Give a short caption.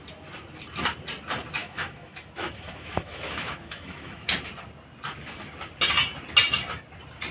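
Two people eating rice with their hands: irregular wet chewing and lip-smacking, with light scrapes and clinks of fingers working rice on steel plates.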